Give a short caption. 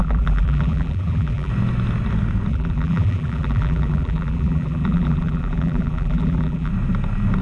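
Challenger II ultralight aircraft's engine and propeller running steadily as the aircraft rolls along the runway.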